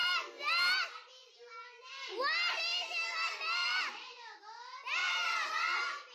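A class of young schoolchildren reciting Nepali phrases aloud together in unison, in loud chanted bursts with short quieter gaps between them.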